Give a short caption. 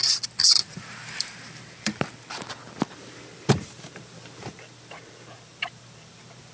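Marker pen writing on a cardboard box.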